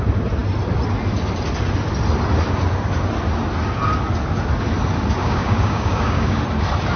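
Freight train of tank cars and flatcars rolling past on the rails, a steady low rumble with a noisy wash over it.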